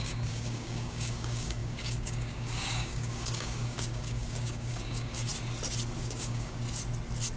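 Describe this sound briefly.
Stack of baseball trading cards being flipped through by hand, card after card sliding and snapping against the stack in light clicks and brief rustles, over a steady low hum.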